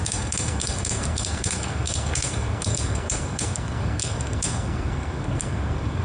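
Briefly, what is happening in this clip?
Ratchet on a Tentsile tree tent's webbing strap being cranked to tension the strap.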